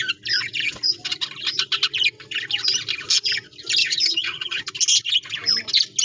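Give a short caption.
A flock of budgerigars chattering: dense, rapid high chirps and calls with no break.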